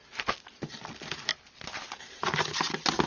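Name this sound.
plastic bag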